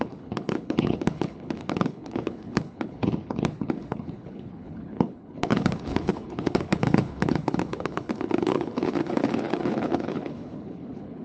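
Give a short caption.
A Japanese wide starmine fireworks barrage.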